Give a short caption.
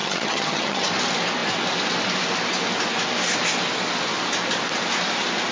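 Steady faint room hiss with a few small clicks.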